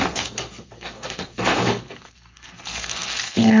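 Plastic bubble wrap crinkling and rustling as a wrapped package is handled. It comes as a few short bursts in the first two seconds, then dies away.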